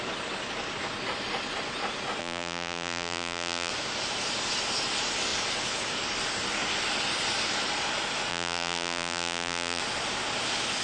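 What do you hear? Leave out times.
BR Standard Class 4MT 2-6-0 steam locomotive No. 76079 approaching with its train.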